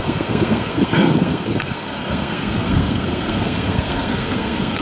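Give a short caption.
A hedgehog rustling and chewing in grass.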